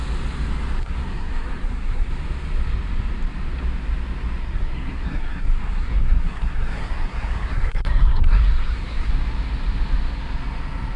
cologne, innere kanalstrasse, stadtauswärts - fahrt über zoobrücke
innere kanalstrasse stadtauswärts - nach köln nord - anfahrt und fahrt über zoobrücke- nachmittags - parallel stadtauswärts fahrende fahrzeuge - streckenaufnahme teil 05
soundmap nrw: social ambiences/ listen to the people - in & outdoor nearfield recordings
27 August 2008